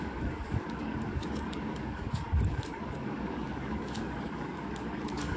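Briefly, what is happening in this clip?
White adhesive tape being folded and pressed between the fingers, giving scattered small crinkles and ticks.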